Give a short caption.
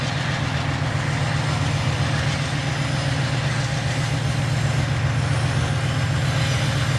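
Diesel-electric locomotives of a heavy freight train running steadily under power, a loud continuous low drone, with faint high wheel noise from the cars on the curve.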